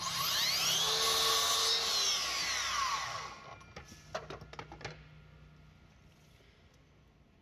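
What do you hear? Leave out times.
Makita LS002G 40V cordless miter saw's brushless motor spinning up and its blade cutting through a thin strip of wood.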